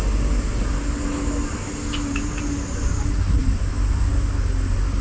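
Low rumble of wind buffeting an action camera's microphone, with a faint steady hum under it and a few light ticks about two seconds in.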